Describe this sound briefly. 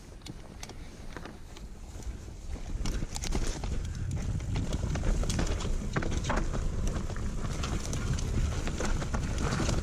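Electric enduro mountain bike descending a loose, rocky trail: wind buffeting the microphone, tyres crunching over stones, and the bike's chain and frame rattling with frequent sharp knocks.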